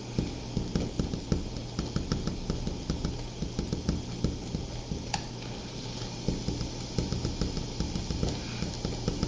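A pen writing characters on paper: quick, irregular scratches and taps of the strokes, with one sharper tap about five seconds in, over a steady low hum.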